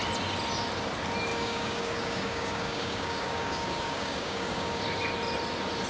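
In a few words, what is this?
birds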